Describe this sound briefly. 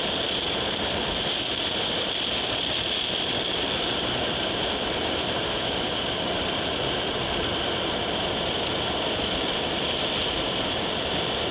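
Heavy rain on a moving car, heard from inside the cabin, mixed with the tyres running on the wet road.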